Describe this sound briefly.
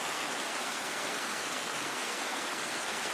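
Shallow creek running over rocks: a steady, even rushing of water.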